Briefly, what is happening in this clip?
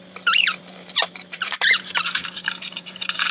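Plastic X-shaped fasteners being pulled out of a cardboard toy box: scattered clicks and rustles of cardboard with a few short high squeaks.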